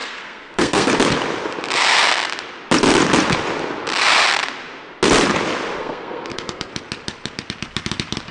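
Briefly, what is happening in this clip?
Aerial fireworks display.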